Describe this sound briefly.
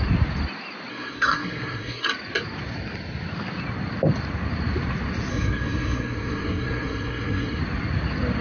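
Glass jars knocking as they are set down on a wooden table.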